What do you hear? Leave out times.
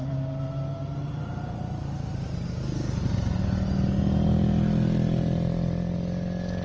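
Motorcycle engines passing close by on a winding road: the pitch drops as a bike slows into a bend.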